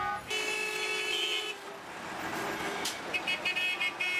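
Vehicle horns honking in heavy city traffic: one long horn blast about half a second in, then a rapid string of short toots near the end, over the running of bus and car engines.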